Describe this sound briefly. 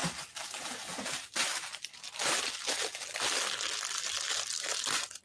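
Clear plastic poly bag crinkling as a packaged pair of leggings is handled.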